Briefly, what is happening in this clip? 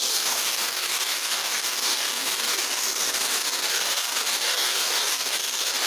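Small waterfall splashing down a rock face.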